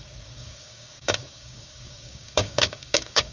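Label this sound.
popcorn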